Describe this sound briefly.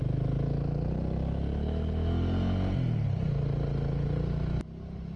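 Motorcycle engine running under way, its revs rising and falling repeatedly with throttle and gear changes.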